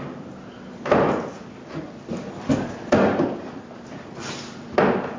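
Hard plastic bumper cover and trim closeouts of a Honda Odyssey knocking and clunking as they are forced into place by hand: several separate knocks about a second apart.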